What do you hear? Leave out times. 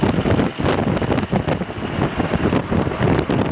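Wind rushing past an open-top classic convertible at road speed, buffeting the microphone in irregular gusts, over the car's running and road noise.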